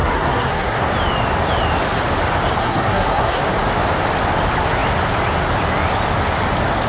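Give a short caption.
Steady outdoor ambient noise.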